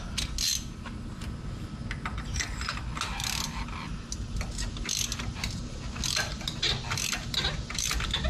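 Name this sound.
ratchet wrench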